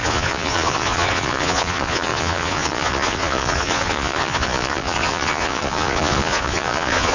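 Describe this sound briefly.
Steady rain pattering on a tent and its tarp.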